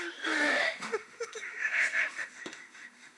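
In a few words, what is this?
person wheezing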